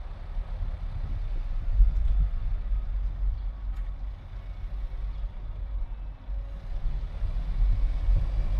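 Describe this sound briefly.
Car on the move.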